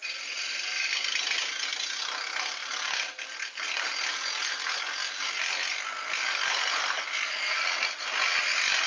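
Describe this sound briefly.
Wood lathe turning a wooden handle blank, a hand-held turning tool cutting along the spinning wood to taper it: a steady hissing scrape of shavings coming off.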